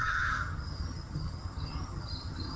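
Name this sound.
crow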